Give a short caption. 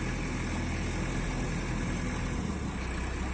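JCB 3DX backhoe loader's diesel engine idling steadily.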